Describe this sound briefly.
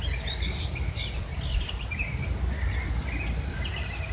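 Outdoor daytime ambience: a steady high insect drone, with many short bird chirps and twitters scattered through, over a low rumble.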